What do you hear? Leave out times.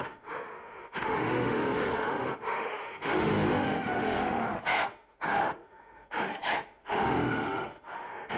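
Gorilla calls.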